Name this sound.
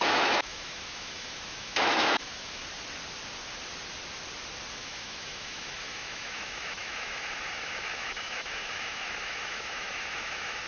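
aircraft radio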